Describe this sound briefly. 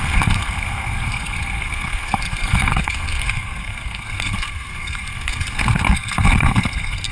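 Rocky Mountain Flatline downhill mountain bike rolling fast down a gravel road: steady tyre and wind noise with a low rumble, broken by sharp clacks and rattles of the bike over bumps.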